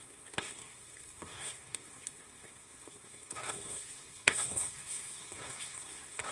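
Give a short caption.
A thick coconut milk and brown sugar sweet-corn mixture sizzling and bubbling in a metal pan over a wood fire, with a utensil stirring it and scraping and clicking against the pan at irregular intervals.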